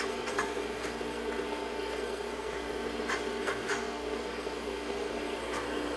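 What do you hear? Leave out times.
IBM XT 5160 running with a steady mechanical whir from its fan and drives while its floppy drive formats a disk.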